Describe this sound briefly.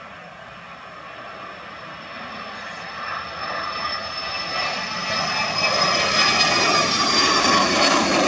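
Bombardier Learjet 60 business jet's twin Pratt & Whitney Canada PW305A turbofans at climb power as it passes overhead and climbs away.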